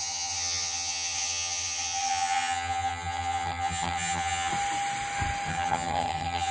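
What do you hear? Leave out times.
Handheld vacuum cleaner running steadily as its nozzle is worked over the engine-bay filter housing.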